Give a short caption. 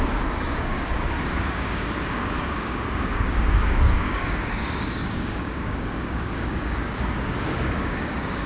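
Jet engines of a taxiing four-engine airliner, a steady hiss over a low rumble.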